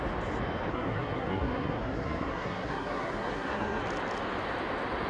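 Boeing 777-300ER's GE90 turbofans running at low taxi power, a steady rushing hum as the jet turns to line up on the runway.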